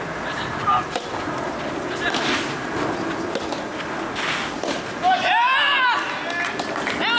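Rubber soft tennis ball struck back and forth by rackets in a rally: four sharp pops about a second and a quarter apart. Players shout loudly after the point is won.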